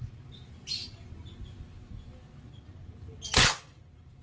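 Homemade PVC toy gun firing a single loud shot about three and a half seconds in, followed about a second later by a short sharp click.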